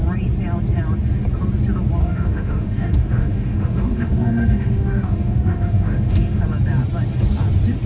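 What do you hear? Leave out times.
Steady low rumble of a car's engine and tyres on a wet road, heard from inside the cabin, with talk going on quietly underneath.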